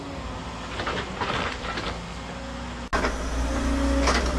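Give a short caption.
Volvo 140 excavator's diesel engine running steadily, with scattered knocks and cracks from the machine working rock and brush.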